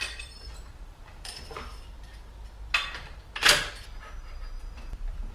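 Light metallic clinks and knocks of bicycle parts being fitted at the head tube: headset spacers and the stem going onto the fork's steerer tube. Two sharper knocks come about two and a half seconds in, the second the loudest.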